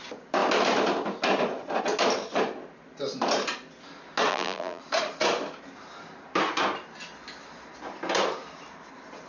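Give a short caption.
Hand tools, among them wooden-handled paintbrushes, clattering and knocking against the hard plastic compartments of a Husky Connect toolbox organizer as they are packed in: irregular clusters of sharp knocks with short pauses between.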